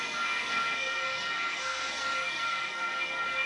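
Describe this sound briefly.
Level crossing warning bell ringing steadily with a quick repeating pulse, signalling that a train is approaching.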